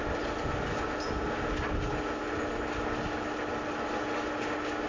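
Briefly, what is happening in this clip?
Barrow cement mixer running, its drum turning with water and sand inside, a steady hum under a continuous mechanical rattle. Shovelfuls of sand are tipped into the turning drum.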